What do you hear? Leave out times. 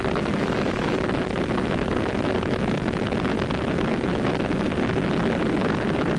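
Roar of the Burya cruise missile's rocket boosters at launch.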